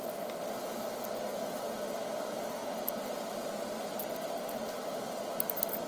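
Steel wool scrubbing the paint and coating off a flat piece of aluminum can, a steady rasping with a few faint clicks about five and a half seconds in.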